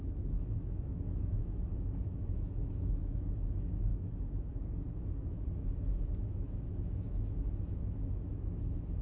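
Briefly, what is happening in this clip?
Inside the cabin of an Audi Q5 with the 2.0 TDI four-cylinder diesel, cruising steadily at about 60 km/h at low revs: a steady low engine drone mixed with road and tyre rumble.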